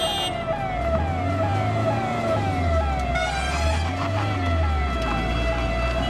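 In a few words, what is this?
siren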